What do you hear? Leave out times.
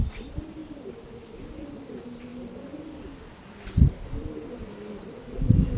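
Domestic pigeon cooing over and over, each coo a short rise and fall.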